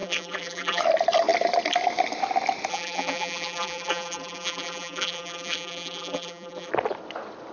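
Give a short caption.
Cola poured from a can into a glass, fizzing as it fills, with a pouring tone that rises slightly.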